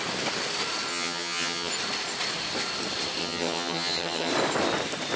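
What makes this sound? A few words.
truck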